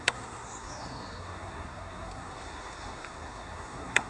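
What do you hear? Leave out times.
Small birds calling and singing.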